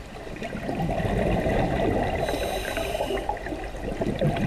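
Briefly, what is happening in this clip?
Scuba regulator breathing heard underwater.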